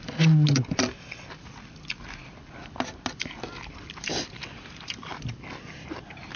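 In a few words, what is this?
eating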